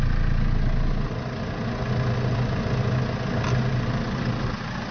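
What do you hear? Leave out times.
2007 Hyundai Porter double cab's 2.5-litre diesel engine idling steadily, heard close up at the open engine bay.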